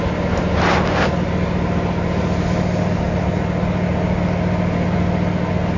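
Steady low mechanical hum with a faint steady tone, with a brief soft rush about half a second in.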